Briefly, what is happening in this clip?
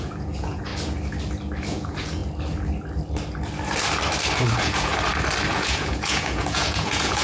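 Kittens eating from food bowls.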